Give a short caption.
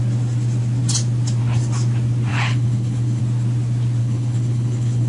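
A rubber eraser rubbing on drawing paper in a few short, faint strokes, removing excess pencil construction lines, over a steady low hum.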